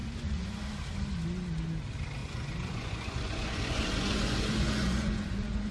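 Traffic and engine noise heard from inside a moving car: a steady low rumble, with the hiss of a passing vehicle swelling from about three and a half seconds in and fading near the end.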